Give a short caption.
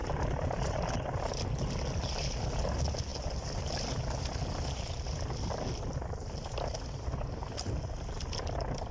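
Steady wind noise buffeting the microphone on a small boat at sea, a low rumble without breaks.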